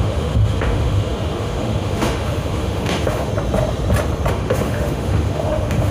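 Wooden chopstick stirring and tapping small tapioca dough pieces in a plastic colander: scattered light clicks and ticks over a low steady rumble.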